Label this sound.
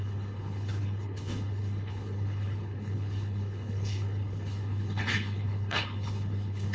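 hum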